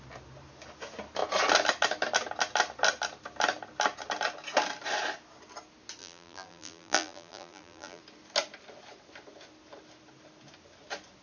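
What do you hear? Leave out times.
Screwdriver undoing screws in an automotive engine control module's metal case and circuit board on a steel workbench: scattered metallic clicks and clinks.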